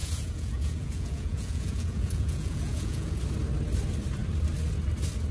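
A steady low rumble, with light crinkling of plastic bags as food is packed into them.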